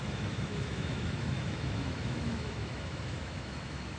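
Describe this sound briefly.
Tram rolling away along the track, a low rumble that slowly fades, mixed with street traffic.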